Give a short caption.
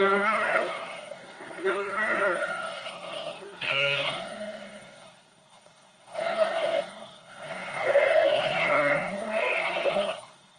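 Farm animals bleating over and over.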